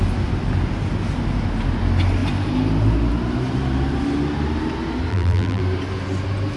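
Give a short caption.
City street traffic: a motor vehicle's engine running close by, its note slowly rising and falling over a steady low rumble.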